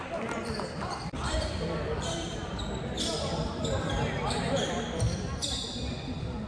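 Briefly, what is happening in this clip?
Gym crowd chatter with a basketball bouncing on the hardwood floor, and many short high-pitched sounds that come and go throughout.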